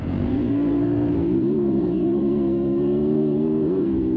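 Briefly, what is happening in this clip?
Yamaha dirt bike engine, heard from on board, running hard under load.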